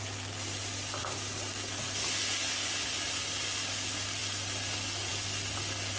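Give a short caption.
Lemongrass, ginger and garlic frying in a stainless steel pot.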